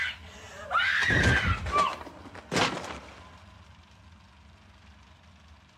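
A woman screaming in panic, twice, then a sharp knock as the dropped camcorder hits the floor about two and a half seconds in. After that only faint steady tape hiss and hum remain.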